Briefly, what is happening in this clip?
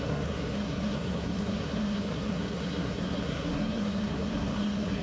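Two Firman W2000i inverter generators running in parallel under an electric load, giving a steady engine hum.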